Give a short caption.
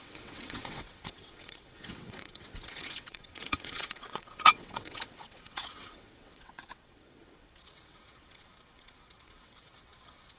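Dry groundbait rustling and scraping as it is scooped by hand into a metal cone-shaped ice-fishing bait feeder.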